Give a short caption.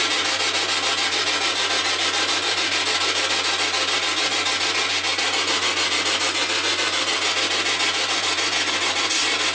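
Spirit box radio scanning through stations: a steady hiss of static chopped into rapid, even pulses, with a faint low hum underneath.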